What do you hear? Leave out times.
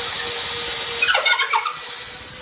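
Makita cordless impact driver boring a wood auger bit through a wooden post, its motor running steadily at full speed with a steady whine.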